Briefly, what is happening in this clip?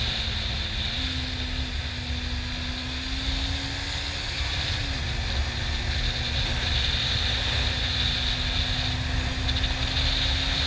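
Honda CB400 Super Four's inline-four engine running at road speed, heavily overlaid by wind buffeting on a helmet camera.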